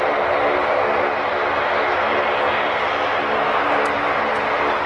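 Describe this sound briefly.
Four turboprop engines of a Lockheed C-130J Super Hercules running at taxi power, with its six-bladed propellers giving a steady hum of several tones.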